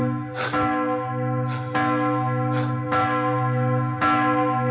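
Large tower bell struck over and over, roughly once a second, its deep hum ringing on between strokes, rung as an alarm while the town burns under a dragon attack.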